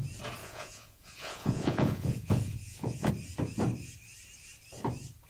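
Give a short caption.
Plastic tail light housing of a pickup truck knocking and clunking against the body as it is worked back into its opening, a series of irregular thumps.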